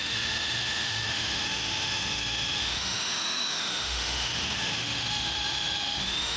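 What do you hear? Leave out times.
Cordless drill boring a paddle bit into a hardwood maple benchtop: the motor whines steadily under load.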